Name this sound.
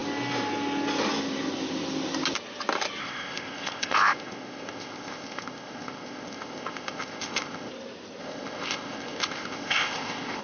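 spindle sander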